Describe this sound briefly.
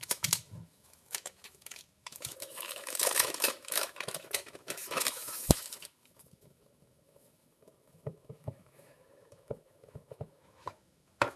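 Cellophane shrink-wrap being torn and crinkled off an iPhone 8 retail box.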